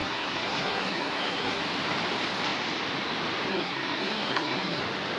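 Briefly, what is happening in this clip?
Steady rush of river water pouring over a concrete ledge as white water.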